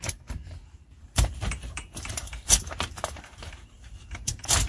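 Ratchet tie-down straps being released one after another: metal ratchet buckles clicking open and clinking in irregular clicks and knocks, the loudest clank near the end.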